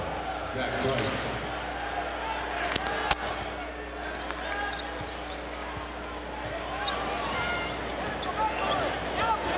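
A basketball being dribbled on a hardwood court over arena crowd noise and voices, with two sharp knocks about three seconds in and short sneaker squeaks near the end.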